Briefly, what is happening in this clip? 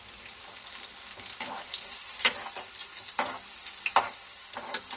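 Besan-coated peanuts deep-frying in hot oil in a kadai: a steady sizzle with frequent crackles and pops.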